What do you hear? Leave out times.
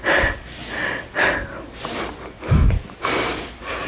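A woman breathing hard from exertion during TRX hamstring pulls: a string of short, noisy breaths in and out.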